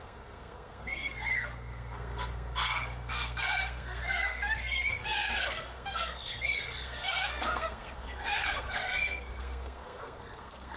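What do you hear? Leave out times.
A flock of sulphur-crested cockatoos calling as they feed in a treetop.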